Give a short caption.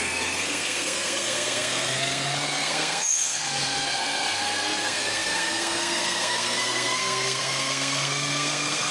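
Turbocharged Kia Picanto engine pulling under load on a chassis dynamometer, its pitch rising through the gears.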